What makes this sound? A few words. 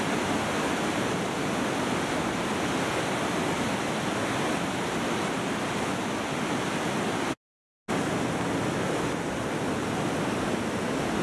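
river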